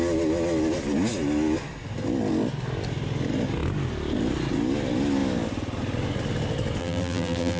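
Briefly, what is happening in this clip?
Enduro dirt bike engine heard up close from on board, revving up and dropping back again and again as it is ridden along a dirt trail.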